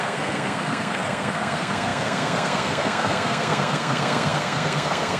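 Steady rush and burble of a hot-spring-fed stream's flowing water, close to the microphone at water level; it cuts off suddenly near the end.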